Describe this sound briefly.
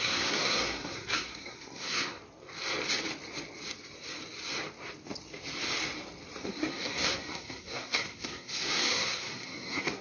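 A new foam car sponge squeezed and wrung by hand in thick soapy lather.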